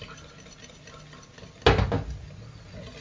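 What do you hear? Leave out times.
Wire whisk stirring thickening mayonnaise in a ceramic bowl.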